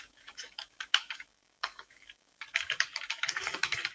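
Computer keyboard typing: a few scattered keystrokes, a short pause, then a quick run of keys in the second half.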